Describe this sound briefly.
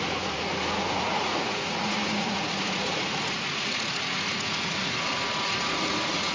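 TT-scale model train of tank wagons rolling along metal track: a steady rushing rattle of small wheels on the rails, with a faint motor whine underneath.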